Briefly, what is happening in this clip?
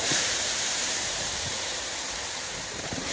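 Small grain-byproduct pellets pouring from a woven bag into a plastic broadcast-spreader hopper.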